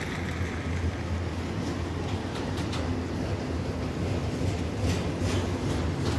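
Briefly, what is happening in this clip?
Double-stack intermodal container train of well cars rolling past with a steady low rumble.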